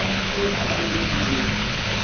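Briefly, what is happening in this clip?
A metal spoon knocks and scrapes against a clay tagine as pieces of meat are turned in oil, a few separate clicks over a faint, steady sizzle.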